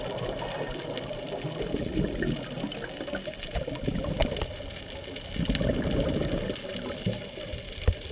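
Scuba divers' exhaled regulator bubbles gurgling underwater, swelling in bursts with each breath out, with a few sharp clicks near the end.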